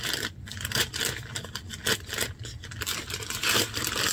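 Plastic garment bag crinkling and rustling as hands open it, with scattered sharp crackles.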